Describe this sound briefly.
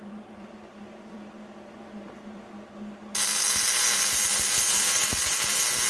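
MIG welder arc crackling and sizzling as steel engine-mount pieces are welded, in several runs.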